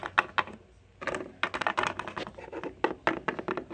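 Hard plastic Littlest Pet Shop figurines tapped and hopped along a hard tabletop by hand: a quick run of small clicking taps, thickest from about half a second in until near the end.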